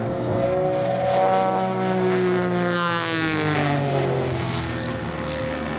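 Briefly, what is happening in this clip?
Pitts S-1S aerobatic biplane's propeller engine running hard through a manoeuvre close overhead. Its pitch rises.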